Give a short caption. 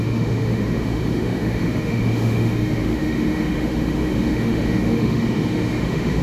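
Taiwan Railway EMU3000 electric multiple unit pulling slowly out of the platform: a steady electric hum with thin high whining tones from its running equipment.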